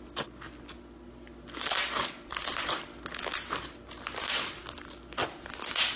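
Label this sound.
slime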